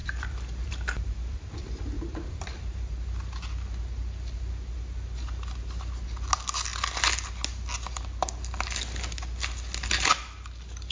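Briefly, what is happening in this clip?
Soft, stretchy foam slime being pulled and torn apart by hand, with crackly tearing and crinkling, and sharp clicks from plastic toy containers being handled and opened. A steady low hum runs underneath.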